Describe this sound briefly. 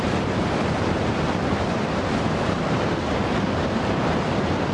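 Heavy whitewater rapids rushing loudly and steadily, an unbroken wash of churning water.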